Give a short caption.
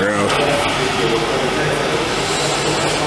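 Indistinct voices murmuring in a large room.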